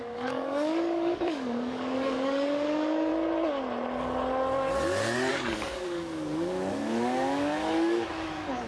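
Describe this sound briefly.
BMW E92 M3's V8 engine accelerating hard, its pitch climbing through each gear and dropping sharply at every upshift, with spells of lifting off and revving down in between.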